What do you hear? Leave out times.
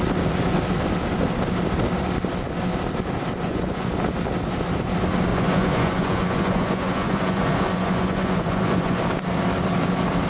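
Yamaha 50 four-stroke outboard running steadily at speed, with water rushing behind the transom and wind on the microphone.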